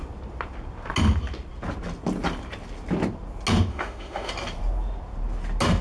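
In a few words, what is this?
digging tool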